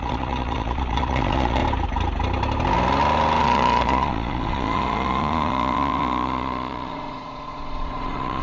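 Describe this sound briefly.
Evinrude 90 hp two-stroke outboard motor running out of the water just after a start, its engine speed rising and dipping several times.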